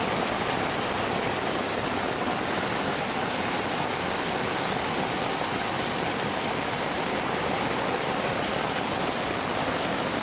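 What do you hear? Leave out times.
Heavy rain pouring down on a tarp and the ground, with water streaming off the tarp's edge.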